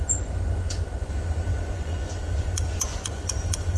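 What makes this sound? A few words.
ticking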